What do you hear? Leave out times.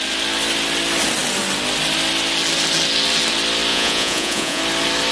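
Shoulder-slung brush cutter's small engine running at high speed as its nylon line head cuts grass, the pitch rising and dipping as the load changes.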